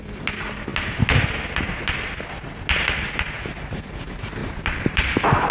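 Chalk writing on a chalkboard: a run of sharp, irregular taps as each stroke lands, with faint scratching between them.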